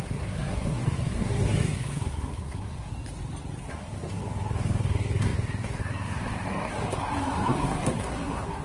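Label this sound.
traffic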